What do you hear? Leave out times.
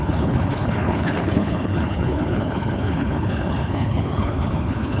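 Radio-controlled model triplane's motor and propeller droning in flight, the pitch of its whine slowly rising and falling as the plane passes back and forth, over a steady rushing noise.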